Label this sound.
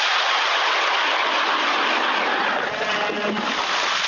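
ice auger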